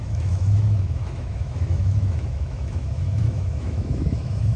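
Lifted pickup truck's engine running at low speed, a steady low rumble that swells and eases every second or so.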